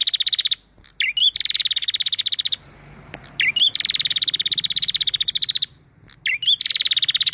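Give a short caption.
Domestic canary singing in fast trills.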